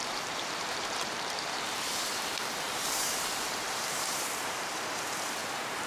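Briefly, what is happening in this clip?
Steady rush of river rapids.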